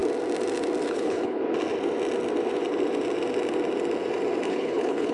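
Stick-welding arc crackling and sizzling as a weld is run on the foot of a steel column, with a short break after about a second and a half before the arc is struck again.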